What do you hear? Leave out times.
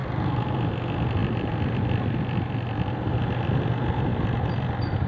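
A motor vehicle's engine running steadily, a constant low hum under a wash of road noise.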